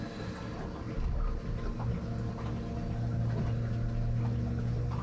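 A steady low hum, with one dull thump about a second in.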